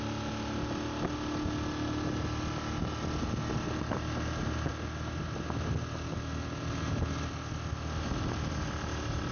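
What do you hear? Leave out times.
Outboard motor of a small metal boat running steadily.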